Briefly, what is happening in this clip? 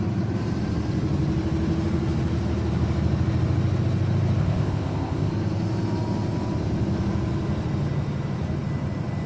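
Caterpillar C13 ACERT diesel engine of a NABI 416.15 transit bus running, heard from on board.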